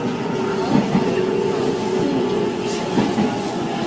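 Electric commuter train heard from its cab while braking into a station: running noise from the wheels and rails, with a steady whine from the train's motor and brake gear.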